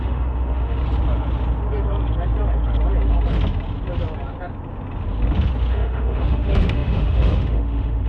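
Minibus heard from inside the cabin while moving: a steady low engine and road rumble as the bus slows down.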